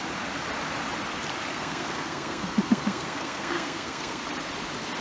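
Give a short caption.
River water flowing over a shallow rocky bed, a steady rushing.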